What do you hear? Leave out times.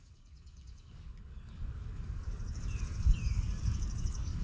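Outdoor summer ambience: insects trill in fast, even pulsing runs, a few short falling bird chirps come through, and a low rumble sits underneath.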